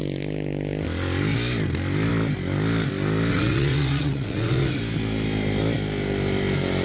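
Yamaha TW200's single-cylinder four-stroke engine revving up and down over and over as the bike is ridden off-road.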